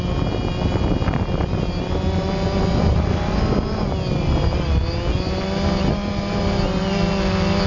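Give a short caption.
Quadcopter drone's motors and propellers whining, heard from its onboard camera, the pitch rising and falling repeatedly as the throttle changes.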